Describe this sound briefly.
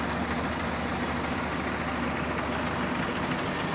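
Double-decker bus diesel engine idling steadily, with a weird vibration running through its drone.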